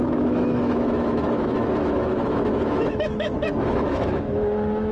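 Lamborghini Gallardo Super Trofeo Stradale's V10 with a straight exhaust, heard loud from inside the cabin while cruising on the freeway. It drones steadily at the start and again near the end, with a rougher, noisier stretch in between.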